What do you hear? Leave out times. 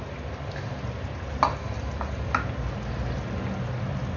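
Thick tomato-and-pea curry gravy bubbling at a boil in a pan, with small popping bubbles.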